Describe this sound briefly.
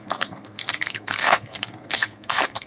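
A sealed box of trading cards being torn open and its packs unwrapped by hand: irregular tearing, crinkling wrapper and short clicks as card holders and cards are handled, in uneven spurts.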